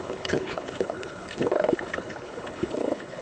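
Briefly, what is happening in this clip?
Muffled underwater ambience recorded with the camera submerged: a steady low wash with scattered small clicks and crackles, and a few louder pops spread through.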